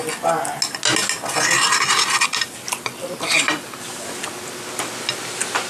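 Metal spoon and fork scraping and clinking against a ceramic plate of rice. Several sharp clinks fall between about a half and three and a half seconds in.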